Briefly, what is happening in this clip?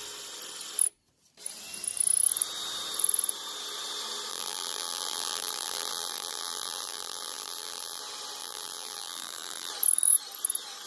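Cordless drill boring a hole into a brick wall.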